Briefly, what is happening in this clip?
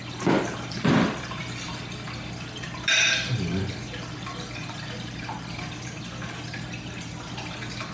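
Tableware and phone handled at a dinner table.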